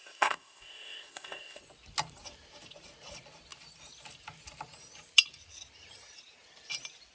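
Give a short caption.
Loosened cylinder-head bolts on a Wisconsin engine being spun out by hand and set down: scattered sharp metallic clinks and clicks.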